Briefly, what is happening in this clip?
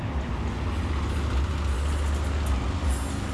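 Busy road traffic.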